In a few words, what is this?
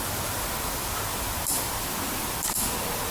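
mouse click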